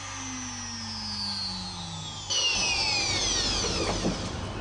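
Trim router spindle on a hobby CNC machine winding down after being switched off, its whine falling steadily in pitch. About two and a half seconds in, a louder high whine starts abruptly and also falls away, fading out within about two seconds.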